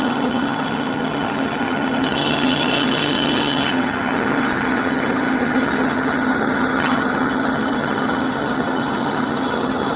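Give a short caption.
A steady machine hum with one constant low tone, unchanging throughout.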